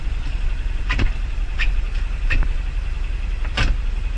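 Side-by-side utility vehicle's engine idling with a steady low rumble, and four sharp clicks and knocks as the cab door is handled, the loudest near the end.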